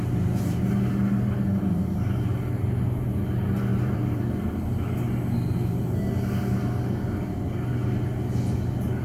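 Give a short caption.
Sigma elevator car travelling, heard from inside the cabin as a steady low hum and rumble.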